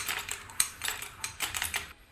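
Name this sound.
hand drill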